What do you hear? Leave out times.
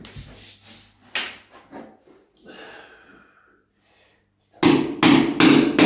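Sharp wooden knocks on a parquet floor, hammer-like blows.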